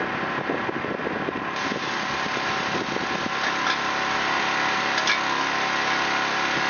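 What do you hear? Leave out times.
Small engine of a hydraulic power pack running steadily at a constant speed, with a few light knocks of metal tools over it.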